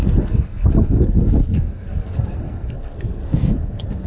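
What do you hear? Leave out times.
Wind buffeting the microphone while a spinning reel is cranked.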